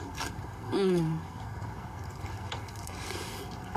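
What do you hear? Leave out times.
Close-miked eating noises.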